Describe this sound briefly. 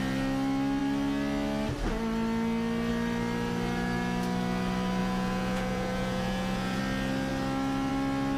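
Honda Civic VTi Group A race car's four-cylinder engine at full throttle, heard from inside the stripped cabin.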